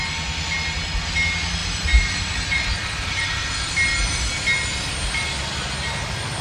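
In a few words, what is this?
diesel locomotive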